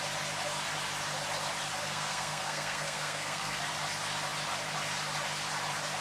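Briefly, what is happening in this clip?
Aquarium equipment running: a steady, even hiss of moving water with a low constant hum underneath.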